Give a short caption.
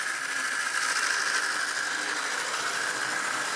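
Tri-ang model train running on the layout's track: a steady high-pitched whine and squeal over the running noise of the wagons.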